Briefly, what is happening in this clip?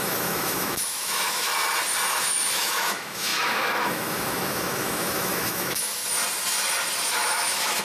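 CNC plasma cutter torch cutting steel plate: a harsh hiss of the arc and air jet with a thin high whine.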